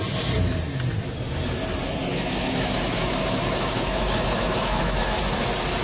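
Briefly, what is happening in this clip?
Volvo Penta AQ211A V8 marine engine started with the key and running steadily at idle, drawing antifreeze from a bucket through its water intake hose into the cooling system.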